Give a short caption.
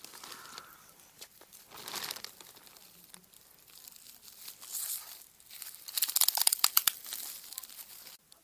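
Plastic packaging crinkling and rustling as gift parcels are unwrapped: a plastic courier mailer bag handled and clear plastic wrap pulled off jars.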